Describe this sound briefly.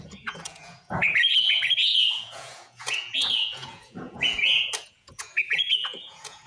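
Caged songbirds calling.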